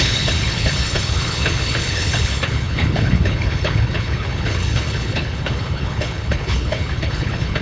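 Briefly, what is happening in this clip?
Freight train of tank cars rolling past: a steady rumble of wheels on rail with clicks as the wheels cross rail joints.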